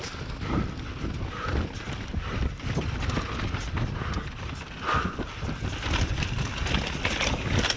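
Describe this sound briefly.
Wind buffeting the camera microphone while a Yeti SB150 mountain bike rolls over a dirt singletrack, with the rumble of the tyres on the trail and frequent short rattles and clicks from the bike over rough ground.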